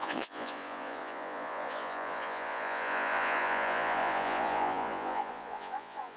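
A vehicle passing by: a rushing noise that swells to its loudest a little past the middle and fades near the end. Two sharp clicks about half a second in, and faint bird chirps.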